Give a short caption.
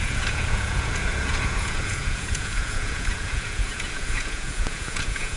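Wind buffeting the microphone in a steady low rumble as a tandem bicycle rolls along a paved path, with a few light ticks.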